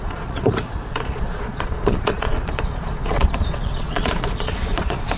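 Electrical tape being pulled off the roll and wrapped around a cable and fish tape: irregular short clicks and rustles of tape and handling, over a low steady rumble.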